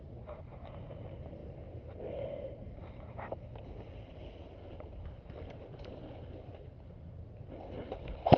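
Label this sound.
airsoft gun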